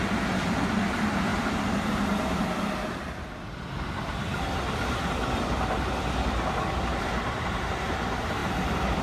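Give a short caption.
Keikyu red electric commuter trains passing close by, first a Keikyu 800 series, later a 2000 series.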